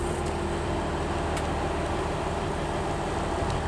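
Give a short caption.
A heavy Class C tow truck's engine idling steadily, a constant low drone with a steady hum.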